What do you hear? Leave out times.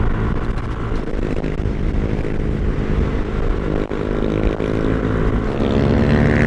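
Yamaha NMAX scooter's single-cylinder engine running while riding, its pitch rising several times as it accelerates and falling back as it eases off.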